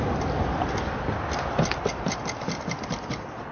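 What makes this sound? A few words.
metal roof work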